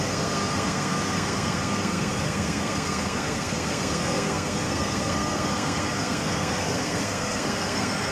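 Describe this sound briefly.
Hydroelectric turbine and generator set running: a steady, unbroken machine drone with faint high whining tones over it.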